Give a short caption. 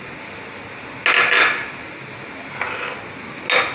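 A spoon clinking against kitchen bowls and a blender jar: a single tap.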